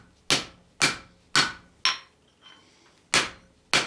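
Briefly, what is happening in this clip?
Hand hammer striking a steel drift to open the hot eye of a railroad-spike tomahawk head.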